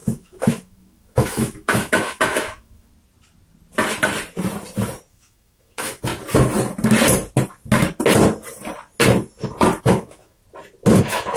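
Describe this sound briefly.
A cat batting and pushing a small cardboard box around on a laminate floor: irregular clusters of scuffs, taps and knocks, broken by two short pauses.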